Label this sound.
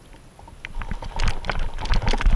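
footsteps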